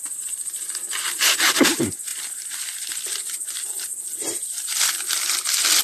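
Aluminium foil crinkling and tearing as it is peeled open by hand, with a sharp knock just under two seconds in.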